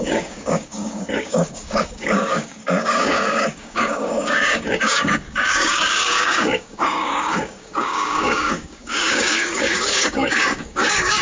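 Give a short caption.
A litter of three-week-old Yorkshire piglets nursing at their sow: a busy jumble of pig grunts and squeals in rapid short bursts that goes on without a break.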